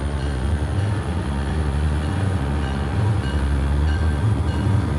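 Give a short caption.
EMD GP39-2 diesel-electric locomotives, turbocharged 12-cylinder EMD 645 engines, working under power as they pull a freight train toward the listener, a loud steady low rumble that grows louder.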